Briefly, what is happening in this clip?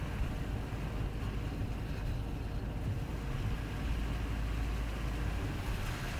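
Car driving on a wet, slushy road: steady road and engine rumble with tyre hiss.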